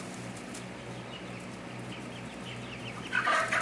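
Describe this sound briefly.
A flock of chickens, mostly white Cornish Cross broilers, clucking and giving many short high calls.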